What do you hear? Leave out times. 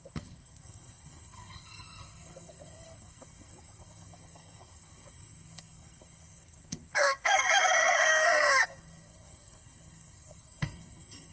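Roosters crowing.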